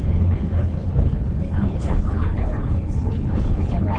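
Cable-hauled Lookout Mountain Incline Railway car rolling along its steep track, a steady low rumble heard from inside the car, under passengers chatting.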